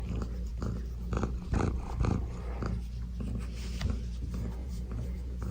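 Adult domestic cat purring steadily while being stroked, with soft brushing and rustling of a hand on fur and the carrier, a little louder about one and a half seconds in.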